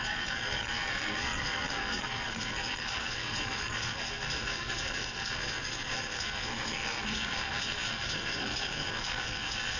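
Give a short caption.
Model train running steadily along the track, heard from a camera wagon riding on it: a constant rattle of small wheels on the rails with a steady whine, from the wagon being pushed by a model Pannier tank locomotive.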